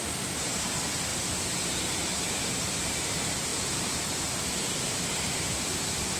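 Steady, even hiss-like background noise of an empty station platform, with no distinct events.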